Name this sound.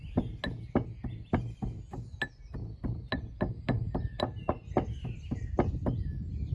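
mortar and pestle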